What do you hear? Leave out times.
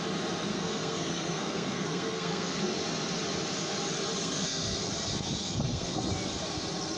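Steam locomotive standing at the platform, letting off a steady, loud hiss of escaping steam.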